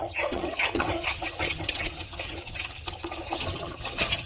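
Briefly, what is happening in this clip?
Ginger and country-sugar syrup bubbling in an iron pan while a spoon stirs and scrapes through it: a continuous crackle of many small pops and clicks.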